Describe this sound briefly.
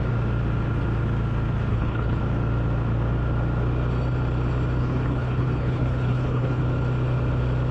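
Four-wheeler (ATV) engine running steadily while riding along a woodland trail.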